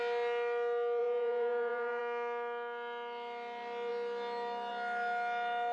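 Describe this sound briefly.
ACA P-50 rotating outdoor warning siren sounding a steady-pitched chord, the alert signal rather than the wailing attack signal. Its loudness and brightness swell and fade repeatedly as the turning horn sweeps toward and away from the listener.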